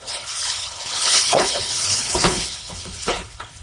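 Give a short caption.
Painted wooden bed-frame rails and panels knocking and clattering as they are picked up and handled.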